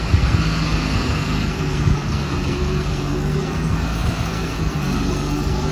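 Diesel engine of a stone-laden Tata Signa dump truck running in a steady low drone as the truck crawls slowly through mud.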